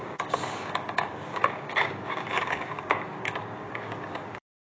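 Irregular light clicks and taps, a few a second, from hands and a small tool working plastic trim pieces off the underside of a car's rear bumper. The sound cuts off suddenly shortly before the end.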